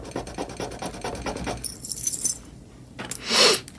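Small metal pieces of jewelry clinking and rattling lightly as they are handled, a run of fine rapid clicks, followed by a short hiss a little over three seconds in.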